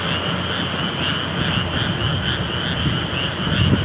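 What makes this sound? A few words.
frog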